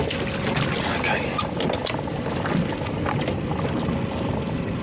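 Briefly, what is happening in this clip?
Small fishing boat at sea.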